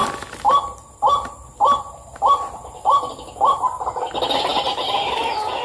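White-breasted waterhen calls, a short rising croak repeated about twice a second, turning about four seconds in into a dense, continuous jumble of calls.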